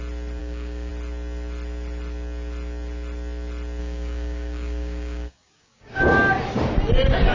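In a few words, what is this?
mains hum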